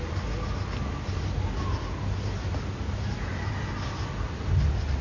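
Pencil writing on a paper textbook page: faint, irregular scratching strokes as a word is written. A soft low thump comes about four and a half seconds in.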